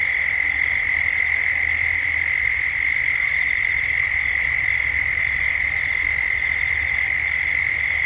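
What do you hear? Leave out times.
Dense chorus of cicadas droning at one steady high pitch without a break, with a few faint short high chirps over it.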